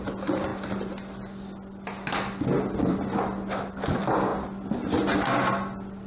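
Packing paper rustling in a small cardboard box. The box is then shaken upside down, and its contents knock and clatter out onto a wooden table in a run of about six thumps between two and five seconds in. A steady low hum runs underneath.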